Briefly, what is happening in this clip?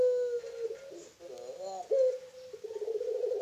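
A young puter pelung, a domestic ringneck dove of the long-cooing pelung strain, cooing.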